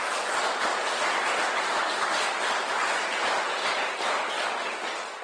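Audience applauding: a dense patter of many hands clapping that starts to die away near the end.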